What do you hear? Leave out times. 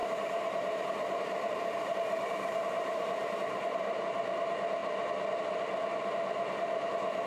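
Large engine lathe running steadily while turning a big metal wheel: an even mechanical drone with a fixed whine that does not change.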